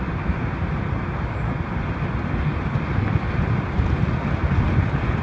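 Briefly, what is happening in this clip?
Steady road noise heard from inside a moving vehicle: a low rumble of engine and tyres.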